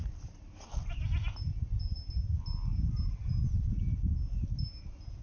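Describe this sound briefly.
A herd of goats in a pasture.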